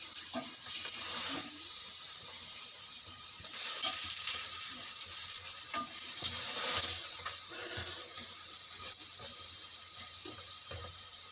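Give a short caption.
Aloo paratha sizzling as it fries in oil on an iron tawa, pressed with a flat spatula.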